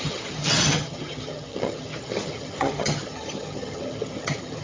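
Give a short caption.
Metal ladle and utensils stirring in a stainless steel pot of simmering broth, with scattered sharp clinks of metal against the pot's rim and sides.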